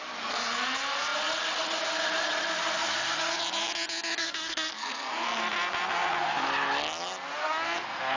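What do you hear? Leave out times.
Drift car's engine revving hard, its pitch climbing and dropping again and again, over the screech of its tyres sliding sideways through the corners.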